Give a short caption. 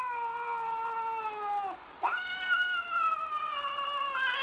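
Domestic cat yowling in a defensive threat: two long, drawn-out yowls that slide down in pitch.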